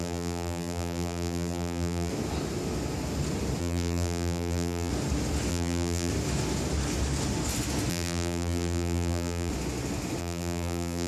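MTR metro train running past an underground platform behind its screen doors: a loud steady rumble of wheels and motors, with a rush of higher hiss about halfway through.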